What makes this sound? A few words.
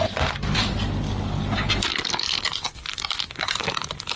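baking sounds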